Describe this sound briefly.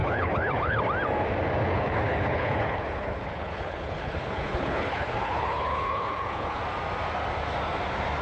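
KAI T-50B Golden Eagle jets, each with a single General Electric F404 turbofan, making a steady jet roar during an aerobatic display.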